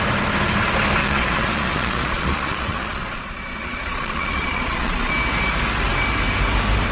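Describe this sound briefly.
Garbage truck engine running steadily.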